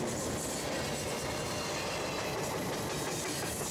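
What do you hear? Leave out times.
Canadian Pacific Expressway train's trailer-carrying flatcars rolling past at close range: a loud, steady rolling noise of steel wheels on rail, with occasional clacks and faint high squealing tones.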